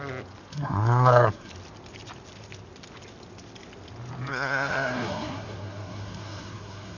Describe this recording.
This is the sound of Brian Knowles's Rams when we went to feed them. You can hear Brian shaking the food for them, as sheep are generally pretty quiet in the winter time, but soon get noisy if they sense the possibility of food to hand! I am not completely certain that I have located this file correctly, but it's the best I can do with the maps and the memories I have of travelling around the Lake District last January. Brian and Jane Knowles live at High Borrow Farm in Selside, but their land from memory seemed to stretch in several directions, and a lot of it was right there on the main road.